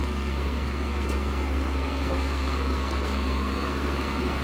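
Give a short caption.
John Deere 670G motor grader's diesel engine running steadily under load while its blade cuts and spreads gravel.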